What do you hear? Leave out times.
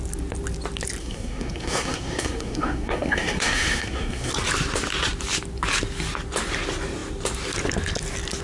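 Close-miked mouth sounds.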